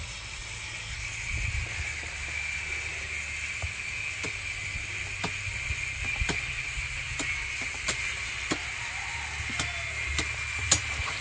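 Sharp knocks of a sickle hacking at the stalk of a young-coconut bunch, about one a second from about four and a half seconds in, the last ones the loudest. Under them run a steady high-pitched hum and a low wind rumble on the microphone.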